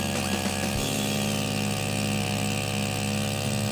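Chainsaw engine rigged as a boat motor, running steadily.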